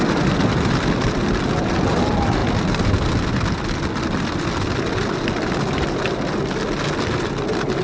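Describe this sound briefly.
Storm wind and rain rushing over a hood-mounted camera on a Jeep Wrangler as it drives, with the Jeep's running noise underneath.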